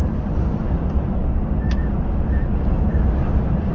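Volvo FH truck cruising on a motorway at about 80 km/h, heard inside the cab: a steady low drone of engine and road noise.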